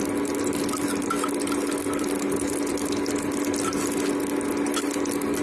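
Ghee melting in a hot kadhai, with faint crackling and a spoon stirring it around the pan, over a steady hum.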